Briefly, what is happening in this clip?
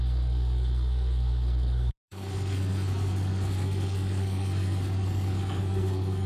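Truck-mounted borewell drilling rig running under load with a loud, steady heavy drone while it drills.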